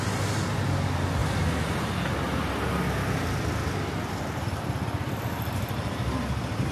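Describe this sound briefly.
Road traffic: cars and other vehicles going by, a steady low rumble of engines and tyres.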